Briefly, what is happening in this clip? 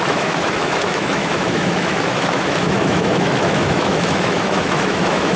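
Steady hiss of heavy rain and floodwater running through a street.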